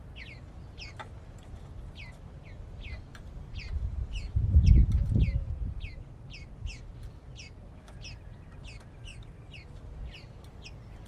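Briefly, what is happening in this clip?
Small birds chirping.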